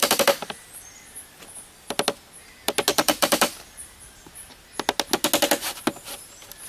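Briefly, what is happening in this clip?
Hammer driving nails into wooden roof boards in quick bursts of rapid blows, with short pauses between the bursts.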